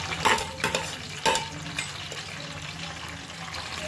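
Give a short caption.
Hot cooking oil sizzling in a metal pot as sliced onions are tipped in from a plate.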